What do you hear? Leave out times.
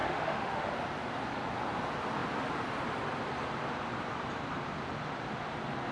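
Steady road traffic noise.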